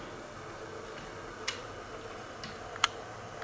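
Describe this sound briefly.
Model passenger cars rolling along the layout track with a steady low running noise, broken by a few sharp, irregularly spaced clicks.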